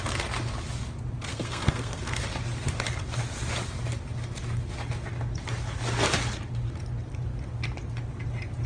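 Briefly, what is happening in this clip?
Brown paper bag rustling and crinkling in irregular bursts as a cat pushes its head inside and paws at it, rummaging for food hidden in the bag.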